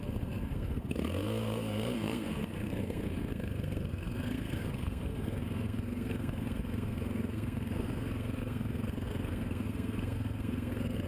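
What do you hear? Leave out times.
Dirt bike engine running under load on a muddy trail.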